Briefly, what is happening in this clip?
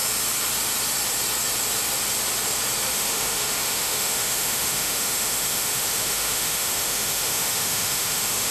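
Timberking B-20 portable bandsaw mill's engine running steadily, with a high hiss from the spinning band blade.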